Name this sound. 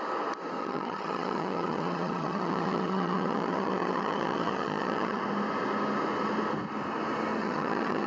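jet engine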